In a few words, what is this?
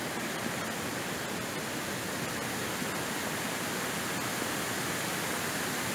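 floodwater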